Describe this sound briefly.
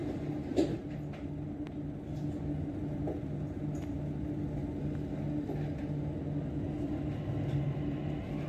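Dubai Metro train running through a tunnel, heard from inside the car: a steady rumble of wheels on rail under a low, even electric motor hum.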